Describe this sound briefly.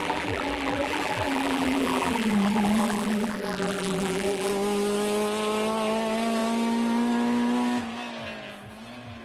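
Honda Civic race car's four-cylinder engine revving hard, its pitch climbing and dropping again and again through gear changes and braking for hairpins, with tyres squealing.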